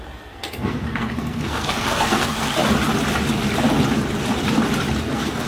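Portable washing machine starting its wash cycle about a second in: water churning and sloshing in the tub over a steady low motor hum.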